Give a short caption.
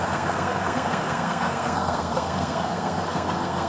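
Used-oil stove burner running with a blue flame, making a loud, steady rushing noise.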